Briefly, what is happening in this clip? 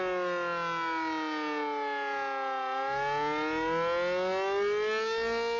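ACA P-50 rotating electromechanical siren sounding the full attack (wail) signal, very loud.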